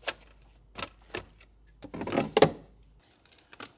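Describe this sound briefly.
Plastic food-storage containers being set onto refrigerator shelves and into fridge and freezer drawers: a string of separate clunks and knocks, with stretches of rustling and crinkling in between.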